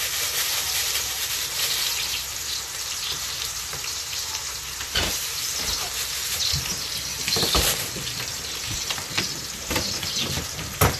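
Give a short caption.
Hamburger patties sizzling steadily in a frying pan, with a few sharp knocks of kitchen utensils now and then.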